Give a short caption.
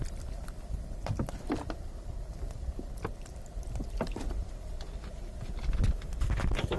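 Chicken and potato curry simmering in a metal pot over a wood fire, a steady bubbling sizzle with a metal ladle stirring and knocking against the pot. Sharp clicks and knocks are scattered throughout.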